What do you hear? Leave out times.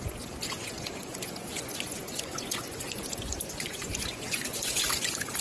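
Shallow creek water running steadily, with scattered splashes and sloshing as a landing net full of small fish is dipped and moved in the water.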